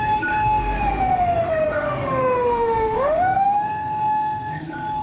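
Japanese ladder fire engine's wailing siren: the pitch holds high, slides slowly down over about two seconds, then climbs quickly back up. Near the end it gives way to an ambulance's two-tone hi-lo siren, fading away.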